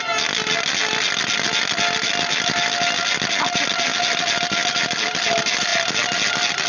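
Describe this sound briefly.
A horn holding one long steady note.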